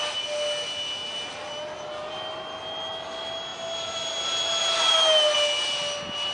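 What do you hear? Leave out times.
Detrum 70 mm electric ducted fan on a foam RC flying-wing jet, making a steady high whine in flight that shifts in pitch with the throttle.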